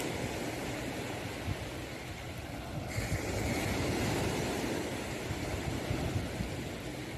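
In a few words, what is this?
ocean waves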